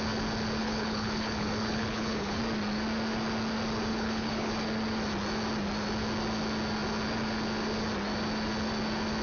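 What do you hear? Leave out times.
Radio-controlled model airplane's motor and propeller heard from a camera on board: a loud, steady drone at one pitch with a thin high whine above it, dipping briefly a few times.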